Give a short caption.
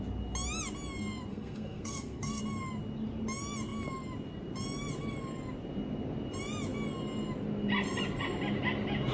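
Recorded squeaky-toy squeaks played through a laptop's speakers.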